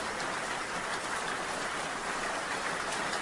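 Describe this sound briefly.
Steady rain falling: an even hiss with a fine patter of drops.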